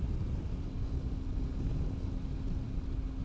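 Motorcycle at highway speed, heard from the rider's microphone: a heavy rush of wind with the Triumph Tiger 800 XRx's three-cylinder engine droning steadily underneath. The engine hum settles a little lower in pitch about half a second in.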